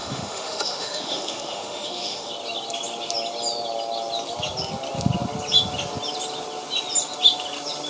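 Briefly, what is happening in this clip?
Small songbirds chirping and calling.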